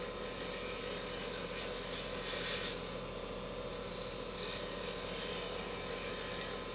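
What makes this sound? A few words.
wood lathe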